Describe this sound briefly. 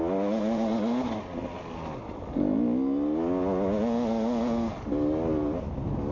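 Beta two-stroke enduro motorcycle engine heard from on board, revving up again and again with the pitch climbing steeply and dropping back as the rider accelerates and backs off on the trail.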